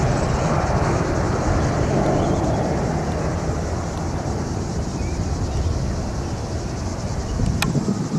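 Jet engine noise of a Boeing 787-9 airliner on final approach to land, heard from a distance as a steady low rumble that slowly fades. A single sharp click comes about seven and a half seconds in.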